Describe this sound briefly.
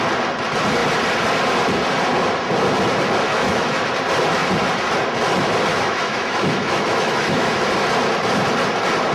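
Loud, nonstop barrage of fireworks and firecrackers: a dense crackling with many sharp bangs, without a break.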